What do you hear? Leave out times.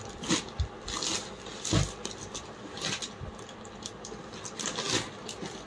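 Clear plastic packaging crinkling and rustling as a packed suit is handled and drawn out of its packet.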